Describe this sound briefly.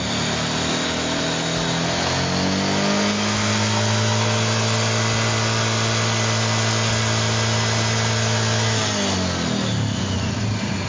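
Suzuki King Quad 750AXi ATV's single-cylinder engine revving, with its uncovered CVT belt and pulleys spinning.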